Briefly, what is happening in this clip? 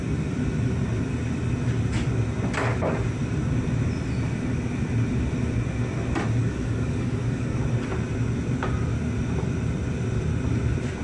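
Steady low hum in a kitchen with a wok cooking on a gas stove, broken by a few sharp clicks and taps as the food in the wok is handled.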